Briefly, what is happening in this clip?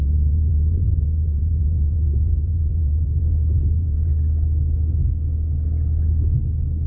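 Steady low drone of a diesel railcar's engine under way, heard from inside the carriage along with rolling wheel noise.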